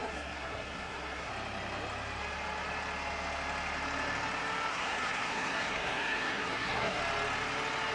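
Massey Ferguson 260 tractor's three-cylinder diesel engine running steadily under load while moving a trolley loaded with bricks.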